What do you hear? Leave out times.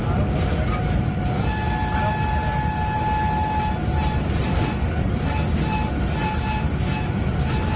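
Pakistan Railways AGE-30 diesel locomotive running at about 110 km/h, heard from the cab as a steady heavy rumble of engine and wheels.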